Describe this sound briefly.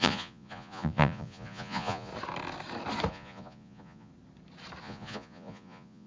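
Cardboard box being handled and opened: irregular scrapes, taps and rustles of cardboard, with tape pulled from a flap.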